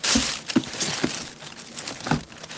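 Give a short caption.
Tissue paper rustling and crinkling as a boxed gift set is unpacked from a cardboard box.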